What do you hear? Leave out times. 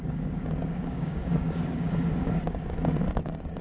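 Riding noise picked up by a camera mounted on a road bicycle: a steady low rumble and hum of tyres on tarmac and air on the microphone, with frequent small clicks and rattles.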